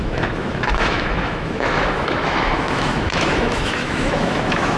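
Ice hockey sticks and puck clacking in play: a string of sharp knocks at irregular intervals, the loudest about one second and about three seconds in, over a steady background hiss.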